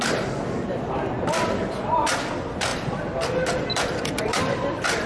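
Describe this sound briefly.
Drill rifles being slapped, caught and struck by hand in an exhibition drill routine, a series of sharp claps and knocks at uneven spacing.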